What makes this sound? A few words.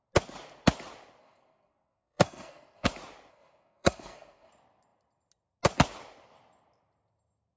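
pistol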